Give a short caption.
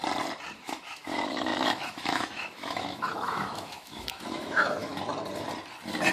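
Bulldogs growling in play, an adult English bulldog with bulldog puppies, in rough, irregular bouts with barely a pause.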